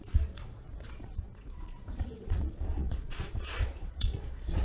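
People eating with their hands: chewing, lip smacking, and fingers working rice on metal plates, as scattered short wet sounds.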